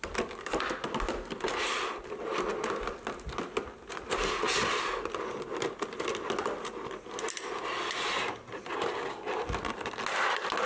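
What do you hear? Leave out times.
Unboxing a prize figure: a cardboard box being opened and plastic packaging handled, with crinkling, rustling and scraping broken by many small clicks.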